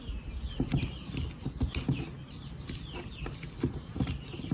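Bananas being mashed in a stainless steel bowl: a utensil knocks and scrapes against the bowl in short irregular taps, several over a few seconds. Small birds chirp steadily in the background.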